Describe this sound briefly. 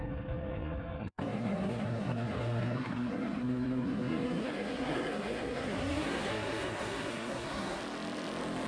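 Several pickup-truck race engines running loud during a truck race.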